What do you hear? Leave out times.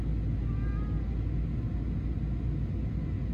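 Steady roar inside the cabin of a Boeing 737-800 on approach, from its CFM56 turbofan engines and the air rushing past the fuselage, heard from a seat over the wing.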